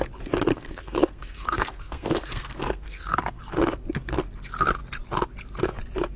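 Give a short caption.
Thin sheets of ice being bitten and chewed, a dense run of sharp crunches and crackles, with thin ice also cracked and snapped apart by hand.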